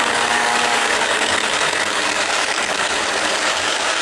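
An 800cc four-stroke MotoGP racing motorcycle passes down the front straight. Its engine note bends in pitch and fades in the first second or so, leaving a steady loud rushing noise.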